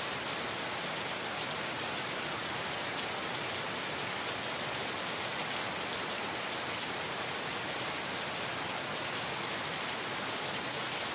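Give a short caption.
Heavy rain falling steadily on corrugated metal sheeting and wet ground, an even, unbroken hiss.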